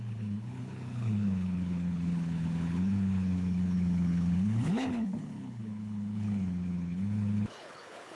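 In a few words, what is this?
car engine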